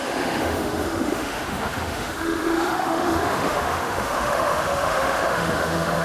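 Helicopter hovering low as it comes in to land, a steady rotor and engine noise that grows louder about halfway through.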